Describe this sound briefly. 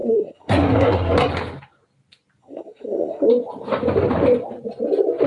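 Domestic fancy pigeons cooing over and over in a small loft, a run of low pulsed coos.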